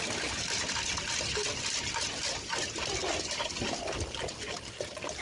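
Water pouring in a steady stream from a plastic jerrycan into an aluminium pot of dry red beans, splashing over the beans as the pot fills.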